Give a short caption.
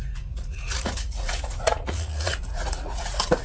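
Packaging being handled: plastic bags crinkling and cardboard scraping and knocking in irregular short rustles and clicks as speaker parts are lifted out of a box, over a steady low hum.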